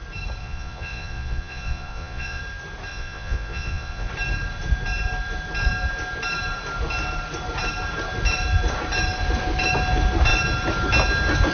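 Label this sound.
steam train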